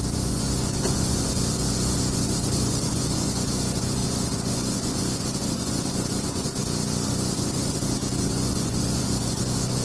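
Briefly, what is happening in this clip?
Steady hiss with a low, even hum underneath and nothing else on top: the background noise of a silent film's soundless transfer.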